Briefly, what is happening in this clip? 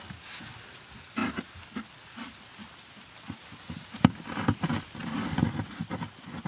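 A cardboard box being poked and scraped with a pointed blade.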